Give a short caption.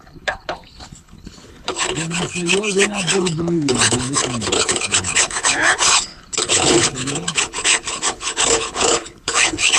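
Metal spatula scraping over a domed iron saj griddle and the thin flatbread on it, in long runs of strokes broken by short pauses.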